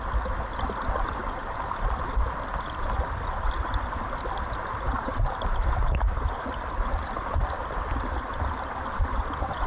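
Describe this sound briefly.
Flowing stream water heard from an underwater camera: a low, muffled rumble with irregular thumps as the current buffets the housing.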